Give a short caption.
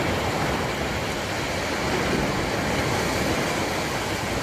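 Ocean surf: small waves breaking and washing up a flat sandy beach.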